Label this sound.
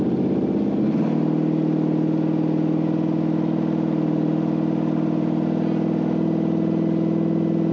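car engine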